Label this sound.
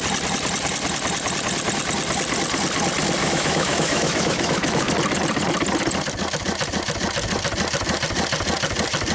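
stationary engine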